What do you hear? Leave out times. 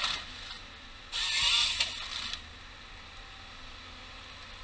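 Timberjack 1470D forest harvester working at a distance: the machine running steadily.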